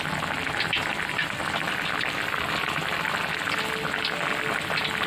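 Chopped red chilies, tomato and spice paste sizzling in hot oil in a steel wok: a steady frying sizzle full of quick crackling pops.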